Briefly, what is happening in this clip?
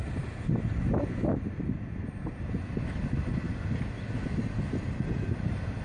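Freight train's empty bulkhead flatcars rolling past below, a steady low rumble of steel wheels on rail.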